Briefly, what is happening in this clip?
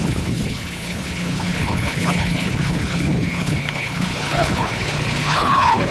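A steady low engine-like hum runs throughout.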